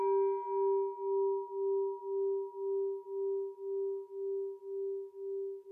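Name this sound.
bell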